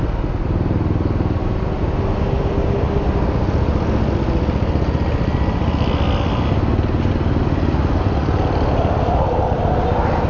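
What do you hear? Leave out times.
Motorcycle engine running on the move, under a steady rush of wind noise on the microphone, the engine pitch shifting a little as the speed changes.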